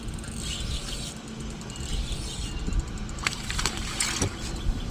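A fishing reel whirring in short bursts as a lure is cast and retrieved from a bass boat's bow, with a few sharp clicks near the middle, over a steady low rumble.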